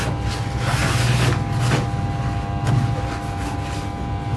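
A cloth rubbing and wiping the plastic casing of an air conditioner's indoor unit, a few scrubbing strokes strongest in the first two seconds, over a faint steady hum.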